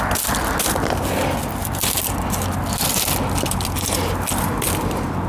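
Handling noise: irregular dry crackles, snaps and rustles as hands work among hazel bean poles and old dried stems.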